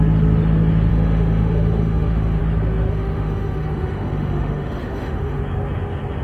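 Steady motor hum with several pitched tones, fading gradually as it moves away. Two short high beeps about four and a half seconds in.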